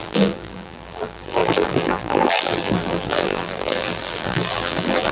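Hand tools and a tool bag being handled: a series of short clicks, knocks and rustles as a small screwdriver is set down and the bag's pockets are rummaged.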